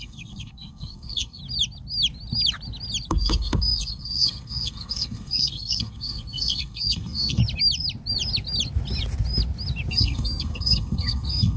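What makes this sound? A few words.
chick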